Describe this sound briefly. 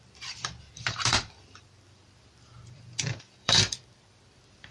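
Paper handling at a craft table.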